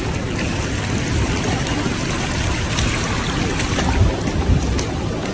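Muddy runoff water rushing steadily across a stony path, with the occasional splash of footsteps wading through it.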